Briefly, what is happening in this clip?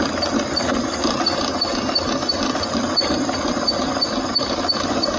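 Motorised drain-cleaning machine running, its cable turning in the drain line.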